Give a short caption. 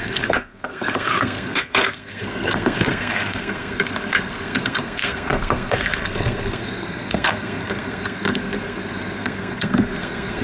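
Scattered light clicks and knocks of a screwdriver and small plastic parts being handled and set down on a wooden workbench.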